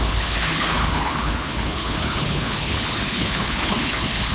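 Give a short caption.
Highway traffic of buses, trucks and cars passing on a wet road: a steady low rumble of engines, with the rushing hiss of tyres on the wet surface swelling and fading as vehicles go by, about four passes.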